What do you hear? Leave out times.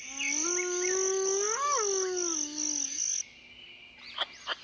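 A string of different animal calls one after another, each cut short.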